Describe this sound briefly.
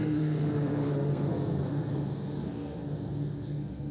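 Airbus A320neo airliner's jet engines at taxi power as it rolls slowly past.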